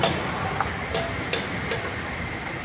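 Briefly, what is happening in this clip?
Scattered light clicks and taps from hands working on parts in a car's engine bay. They come irregularly.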